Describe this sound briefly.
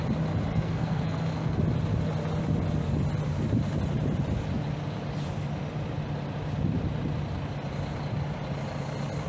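A 2013 International ProStar semi truck's MaxxForce 13 six-cylinder turbo diesel runs steadily with a constant hum.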